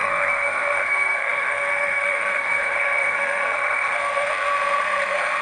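Model diesel locomotives running along the layout track: a steady whir with a constant high hum from the motors and wheels.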